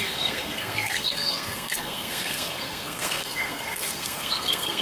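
Small birds chirping in short repeated calls, with a couple of sharp clicks or scratches about one and two seconds in.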